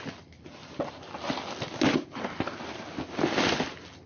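Cardboard shipping box being opened and handled: irregular rustling, scraping and crinkling of the flaps and packing, loudest about two seconds in and again around three and a half seconds.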